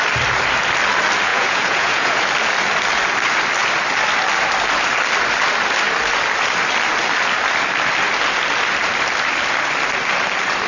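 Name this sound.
audience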